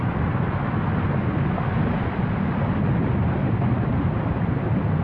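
Fagradalsfjall volcano's lava fountain erupting from its cone: a steady low rumble, with wind on the microphone.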